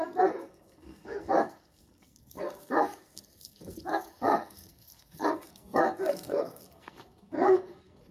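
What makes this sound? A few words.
dog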